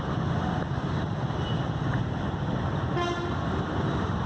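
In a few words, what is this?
road traffic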